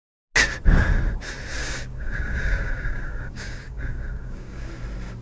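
A woman breathing heavily and unevenly, with sniffs: after a second of silence comes a run of breaths of different lengths over a faint low hum.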